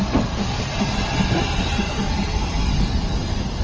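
Narrow-gauge steam locomotive Prince hissing steam as it moves off slowly, hauling a short train of vintage carriages past, with the wheels rolling over the rails.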